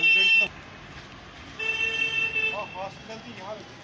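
A vehicle horn honks twice: a short, loud blast at the start and a longer, quieter one about two seconds in.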